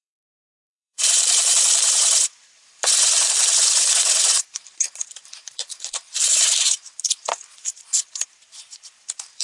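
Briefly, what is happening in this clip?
Steel mezzaluna blade being sanded by hand on a sheet of sandpaper.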